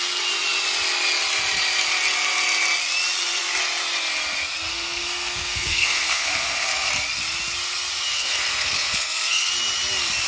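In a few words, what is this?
hair clippers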